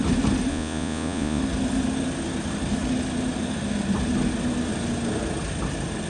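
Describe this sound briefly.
Toronto streetcar, a Bombardier Flexity Outlook, running along the track, heard from inside the car: a steady low rumble of steel wheels on rails with a few sharp knocks.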